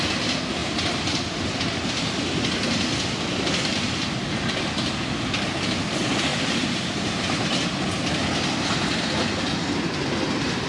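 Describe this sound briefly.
Norfolk Southern double-stack intermodal train passing at speed: a steady, loud rumble of steel wheels on the rails with a constant rapid clatter of wheels over the rail joints.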